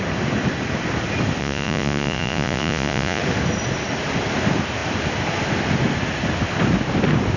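Airbus A380's four Rolls-Royce Trent 900 turbofans running at taxi thrust, a steady low rumble with a faint high whine, mixed with wind buffeting the microphone.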